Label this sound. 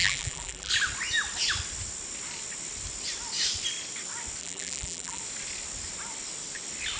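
birds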